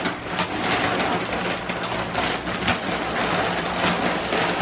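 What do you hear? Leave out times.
Dry Purina Dog Chow kibble pouring from a large bag into a plastic storage bin: a continuous dense rattle of pellets hitting the bin and the growing pile, with a few brief lulls as the bag is tipped and repositioned.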